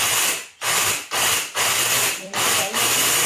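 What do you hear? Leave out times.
Countertop electric blender grinding overnight-soaked rice with coconut milk into batter.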